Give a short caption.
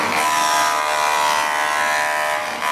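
Hisimen H0452 6-inch benchtop jointer-planer running with a steady cutterhead whine.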